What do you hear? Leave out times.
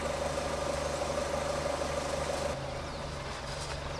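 Outdoor bush ambience in edited segments: birds chirping over a steady low hum.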